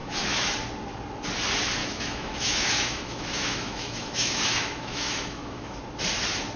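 Broom sweeping debris across an OSB subfloor, with a brushing stroke about once a second.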